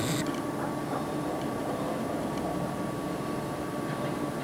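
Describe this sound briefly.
Steady background noise.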